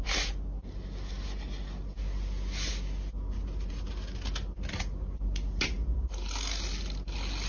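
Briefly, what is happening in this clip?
Close-up sounds of hands working art materials.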